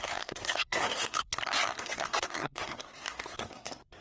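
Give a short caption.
A trading-card pack wrapper being torn open and crinkled.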